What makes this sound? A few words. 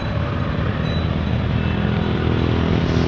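vehicle engine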